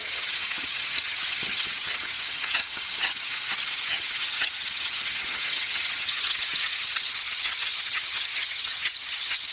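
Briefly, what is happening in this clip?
A thick wagyu steak sizzling steadily in a skillet over a wood fire, with a few sharp pops along the way.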